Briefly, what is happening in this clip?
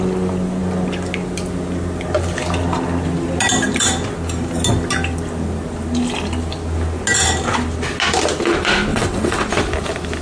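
Bullet-style personal blender grinding steeped hibiscus flowers with some of their liquid.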